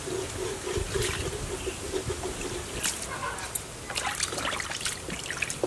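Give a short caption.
Hands swishing and rubbing leafy greens in a plastic basin of water, with small splashes and knocks.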